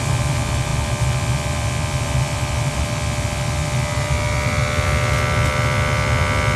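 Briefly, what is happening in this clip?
Steady low hum of a running gas-fired hydronic boiler and its equipment.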